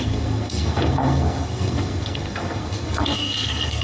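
Multimeter probe tips ticking and scraping faintly on the pins of an 8-pin timer relay, then from about three seconds in a steady high continuity beep from the multimeter: pins 1 and 4, the timer's normally closed contact, are connected while the timer is unpowered.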